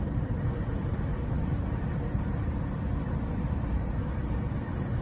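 Steady low rumble with a hiss over it: the ambient noise aboard a tanker lying at a single buoy mooring.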